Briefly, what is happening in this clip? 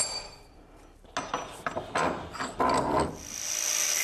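Angle grinder with a thin cutting disc cutting through steel, its motor whining steadily under load.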